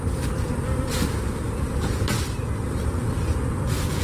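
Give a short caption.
Honey bees buzzing steadily around opened hives, a dense swarm hum, broken by a few sharp clicks.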